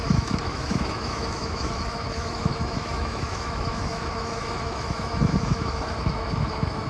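Wind rumbling on the microphone of a moving bicycle in uneven low gusts, over a steady high drone of insects in the trees.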